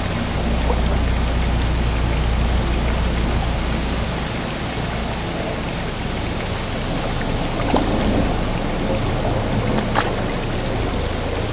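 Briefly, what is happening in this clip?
Steady splashing of water pouring into a garden pond, with koi now and then splashing at the surface as they take floating food pellets.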